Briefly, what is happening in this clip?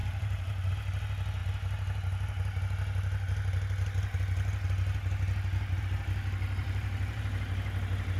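2019 Ducati Monster 1200S's 1198 cc L-twin engine idling steadily in neutral, with no revving.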